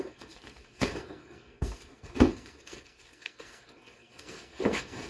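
Large cardboard shipping carton being cut open and pulled at: a few sharp cardboard thumps and flaps with rustling between them, the loudest about two and a half seconds in.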